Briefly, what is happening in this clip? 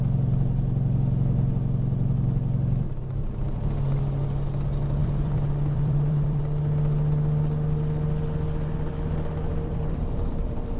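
Peterbilt 379 semi truck's diesel engine running steadily at highway speed, heard from inside the cab.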